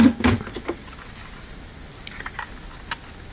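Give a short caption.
Hard plastic clicks and knocks from handling a small robot vacuum and its plastic dust compartment.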